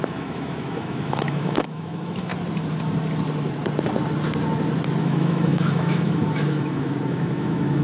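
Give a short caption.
2014 Range Rover Sport's engine running at low speed as the car creeps forward, heard from inside the car, with scattered sharp clicks and knocks.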